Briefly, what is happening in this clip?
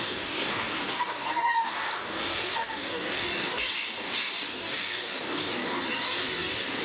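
CSX freight train of open-top hopper cars rolling past on curved track. Steel wheels run on the rails with a steady rumble and thin high-pitched flange squeal, and now and then a sharp click as wheels cross rail joints.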